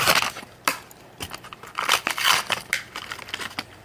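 A Hot Wheels blister card being torn open by hand: the cardboard backing rips and the plastic bubble crinkles in several short bursts over the first three seconds, with a sharp click about a second in, then softer handling of the crumpled packaging.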